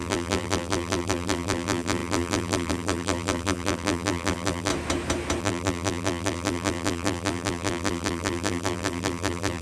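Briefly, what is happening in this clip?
JCB excavator's diesel engine running steadily with a held hydraulic whine.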